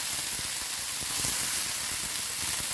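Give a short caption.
Midin fern stir-frying in hot oil and garlic in a wok: a steady sizzle, with the wooden spatula stirring and scraping through the greens.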